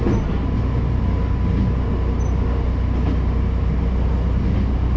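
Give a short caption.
Kyoto Tango Railway diesel railcar running along the line, a continuous rumble with a few sharp clicks of the wheels over the track.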